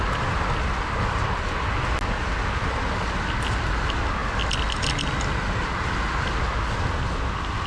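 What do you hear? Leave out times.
Steady wind rumble on the microphone and tyre noise from a bicycle rolling along a city street.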